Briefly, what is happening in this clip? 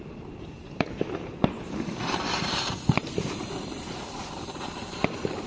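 Handheld baby pencil firework burning after being lit.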